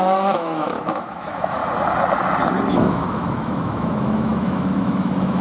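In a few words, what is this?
car engine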